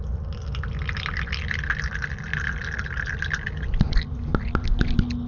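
Tea poured from a pink plastic jug into a cup: a steady splashing trickle for about three and a half seconds, then about five sharp clicks as the pouring stops.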